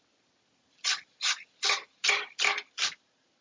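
Knife chopping red onion on a wooden cutting board: a run of sharp single chops, about three a second, after a short pause near the start.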